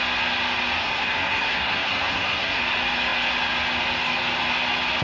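CX-3300HP radio's receiver hissing steadily through its speaker on an empty channel, with no station answering the call; a sharp click sounds just after the start and another shortly before the end.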